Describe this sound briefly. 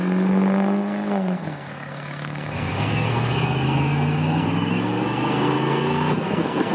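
Duramax turbo-diesel V8 pickup accelerating hard while rolling coal.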